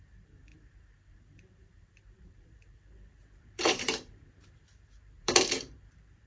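Two brief clattering clinks about a second and a half apart, like small metal manicure tools being set down on a hard work surface.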